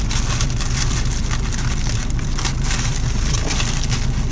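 Thin paper bagel wrapper crinkling and rustling in the hands as it is unwrapped, a dense run of small irregular crackles, over a steady low rumble.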